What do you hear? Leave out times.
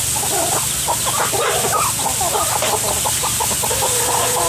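Chickens clucking on and off, many short calls.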